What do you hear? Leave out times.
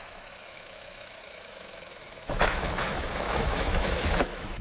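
Mountain bike riding fast down a dirt trail: wind rushing over the body-mounted camera and tyres rolling on loose ground, with frequent knocks and rattles from the bike over bumps.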